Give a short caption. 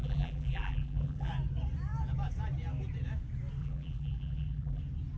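Voices of players and onlookers chattering and calling out around a baseball diamond, over a steady low rumble.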